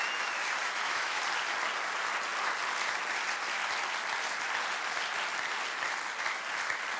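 A large theatre audience applauding steadily, many hands clapping at once.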